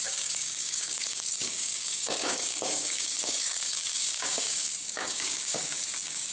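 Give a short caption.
Chopped onions sizzling steadily in hot oil in a kadai, with a spatula scraping and stirring them around the pan at irregular strokes, as the onions are sautéed.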